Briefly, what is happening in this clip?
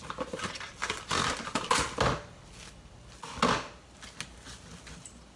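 Plastic cling film pulled off its roll, torn on the box's cutter edge, and crinkled as it is pressed over plastic cups. It comes as a handful of short crackling rustles.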